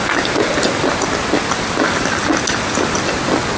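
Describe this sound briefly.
Close-miked chewing of a mouthful of squid ink spaghetti.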